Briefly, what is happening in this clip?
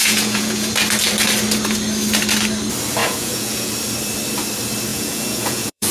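Stovetop whistling kettle at the boil.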